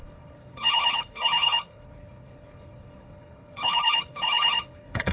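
A telephone ringing in a double-ring pattern, two short rings then a pause, heard twice. A thump comes before the ringing, and a click follows just before the end.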